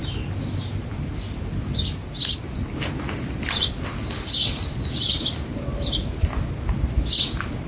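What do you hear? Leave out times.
Small birds chirping over quiet outdoor ambience.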